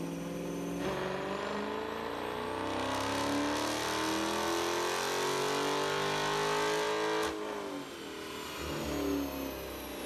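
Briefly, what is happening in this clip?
Dodge Charger's 6.4-litre 392 HEMI V8, with aftermarket intake and exhaust, making a full-throttle pull on a chassis dyno.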